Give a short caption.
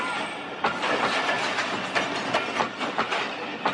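ZCU-20 diesel-electric locomotive running loud as it comes by close.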